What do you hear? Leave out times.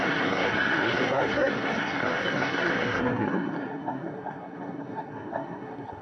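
Shipboard machinery running steadily as a shark is hoisted aboard a fishing boat.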